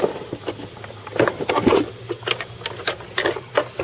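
Handling sounds of a wooden case being unlatched and its hinged lid swung open: scattered light clicks and knocks, with a few sharper knocks about one and a half seconds in and near the end.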